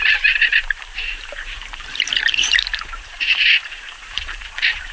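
Dolphins underwater giving bursts of rapid pulsed clicks, in about four separate groups, with short single bursts near the end.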